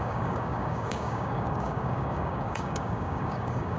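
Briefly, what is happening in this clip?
A handful of sharp, single cracks and pops from an infield ground-ball drill, a baseball struck and smacking into a leather glove.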